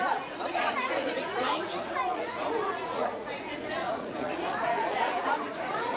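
Indistinct chatter: several voices talking over one another in a large hall.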